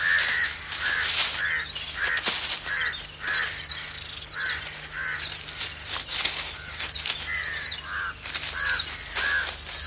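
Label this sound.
bird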